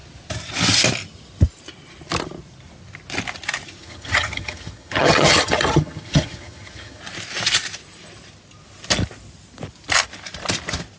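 Handling noise from a small RC truck's plastic chassis being moved and rolled over on a bench: scattered knocks, clunks and scrapes, with a sharp knock about one and a half seconds in and the loudest clatter about five and a half seconds in.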